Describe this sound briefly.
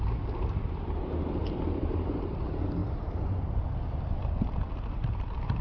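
Wind buffeting the handlebar-mounted action camera's microphone on a moving electric bike, a heavy steady rumble mixed with road noise.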